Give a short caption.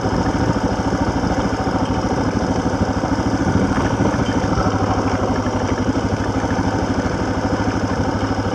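Small off-road vehicle's engine running steadily as the vehicle rolls along a snowy dirt trail, with no change in pace.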